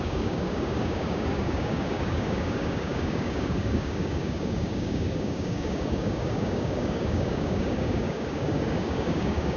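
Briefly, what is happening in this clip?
Rough sea surf breaking on the shore: a steady, continuous roar of waves, mixed with wind on the microphone.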